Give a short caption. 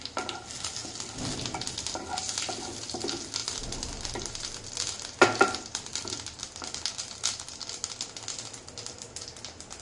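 Cumin seeds sizzling and crackling in hot oil in a kadhai, stirred with a wooden spatula that scrapes and knocks against the pan a few times.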